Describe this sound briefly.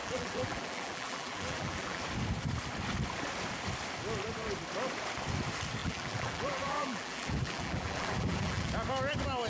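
Wind rumbling and buffeting on the microphone over open water.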